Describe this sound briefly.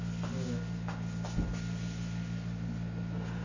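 A man climbing onto a padded massage table: a few brief knocks and creaks as he kneels and shifts his weight onto it, over a steady low hum in the room.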